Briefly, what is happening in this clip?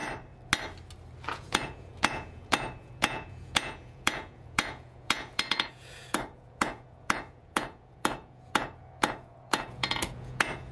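Blacksmith's hand hammer striking red-hot steel bar on an anvil in a steady rhythm, each blow ringing off the anvil.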